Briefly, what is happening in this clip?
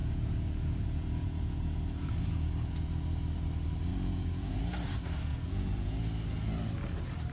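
Can-Am Maverick X3 X MR Turbo RR's turbocharged three-cylinder engine running at low speed, with repeated short throttle blips that raise and drop its pitch as the side-by-side is driven down off a trailer.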